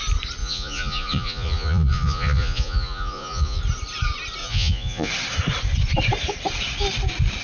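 Small wild birds chirping in the hills, then a rooster clucking in short bursts from a little past halfway in, over a low wind rumble on the microphone.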